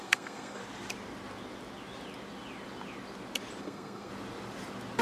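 Steady faint background hiss broken by a few sharp clicks, with faint falling chirps a little past the middle. Near the end it cuts suddenly to a much louder, pitched sound.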